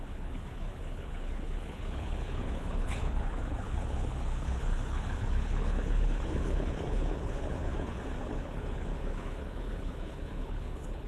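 Street traffic: a motor vehicle passing, its low rumble swelling to a peak around the middle and easing off, with one short click about a third of the way in.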